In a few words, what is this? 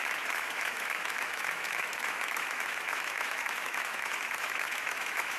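audience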